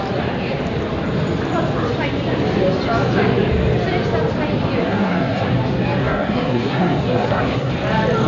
Soundscapes > Urban
Cardiff - Church St, Outside The Market
cardiff, city, citycentre, fieldrecording